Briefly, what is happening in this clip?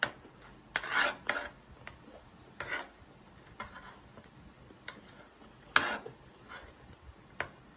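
Metal spoon and fork scraping and clinking on a plate while scooping up rice, in irregular short scrapes with a few sharp clinks.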